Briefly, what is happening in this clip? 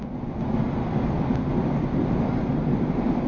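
CTA 2600-series rapid-transit railcar running at speed, heard from inside the car.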